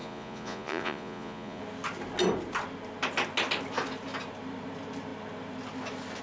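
Metal tools and parts clanking and knocking on a steel workbench as they are handled: a few scattered knocks, a louder clank about two and a half seconds in and a quick run of clicks a second later, over a steady hum.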